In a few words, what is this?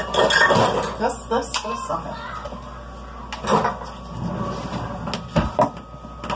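dishes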